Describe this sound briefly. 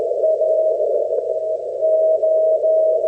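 Shortwave receiver audio of a weak CW (Morse) beacon: the keyed tone of dots and dashes sits just above a band of static squeezed through a narrow 450 Hz filter.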